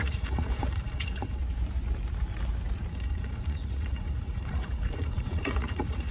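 A hand patting and slapping on wet concrete and wooden boards: scattered light taps and one sharp slap about five and a half seconds in, over a steady low rumble.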